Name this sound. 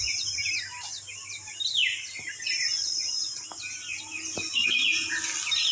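bird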